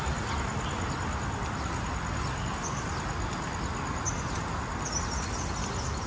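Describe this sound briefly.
Steady outdoor city ambience: a low rumble of distant traffic.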